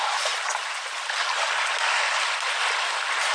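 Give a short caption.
Muddy water sloshing and splashing as African bush elephants roll and wallow in a waterhole, a steady wash with several short, sharp splashes standing out.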